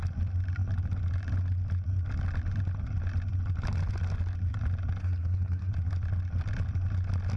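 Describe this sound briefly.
Steady low rumble of ride noise picked up by a bike-mounted action camera as a mountain bike descends a rough dirt and gravel trail, with scattered clicks and rattles from the trail and bike.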